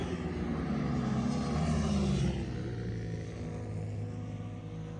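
Several sport motorcycle engines on a racetrack, their pitch falling then rising again as the riders shift through the gears in the curves. The engine sound is loudest about one and a half to two and a half seconds in.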